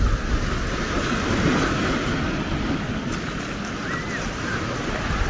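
Surf washing onto a beach, with wind buffeting the microphone. A short high chirp sounds about four seconds in.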